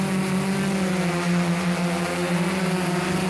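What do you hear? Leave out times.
Y6 multirotor drone's electric motors and propellers running in flight, heard from on board: a steady whine whose pitch wavers slightly up and down as the throttle changes.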